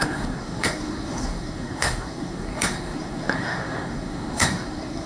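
About five sharp, irregularly spaced clicks from hands and a dissecting instrument working on the skinned owl carcass, over a quiet background.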